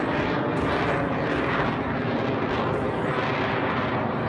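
The Screamin' Sasquatch jet-boosted Waco biplane climbing straight up under its radial piston engine and its added jet engine. It makes a loud, steady roar with a hissing edge that swells and fades about once a second.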